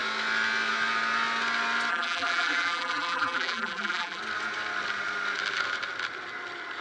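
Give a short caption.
Peugeot 306 rally car engine at full stage pace, heard from inside the cabin. The revs climb and drop again and again through gear changes and lifts, over steady road and tyre noise.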